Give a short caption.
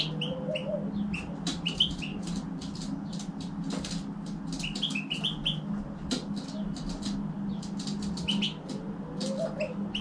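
European goldfinch singing: quick twittering chirps and trills in short phrases.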